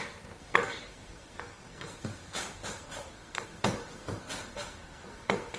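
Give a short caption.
A small metal tool prying at the lid of a metal can of tooling gelcoat, worked around the rim: irregular clicks and scrapes of metal on metal.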